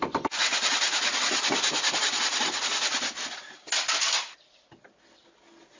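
Hand saw cutting through a soft white building block: a dense rasp of quick strokes for about three seconds, then a few sharper strokes around three and a half seconds in, after which it falls almost quiet.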